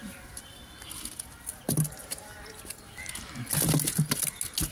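Thumps and slaps of pearl spot fish being freed from a nylon gill net and handled on the floor of a wooden boat: one thump about two seconds in, then a quick cluster of knocks near four seconds.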